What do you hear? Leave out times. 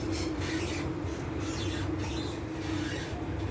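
Hong Kong MTR M-Train electric multiple unit running, heard inside the passenger car: a steady low rumble of wheels and running gear with a constant hum.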